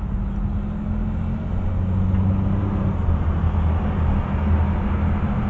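Low engine rumble of a motor vehicle, growing louder about one and a half seconds in and then holding steady.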